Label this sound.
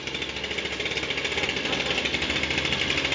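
chainsaw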